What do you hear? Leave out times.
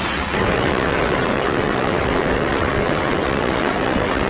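Heavy hailstorm: hail and rain pelting down in a dense, steady rush with wind.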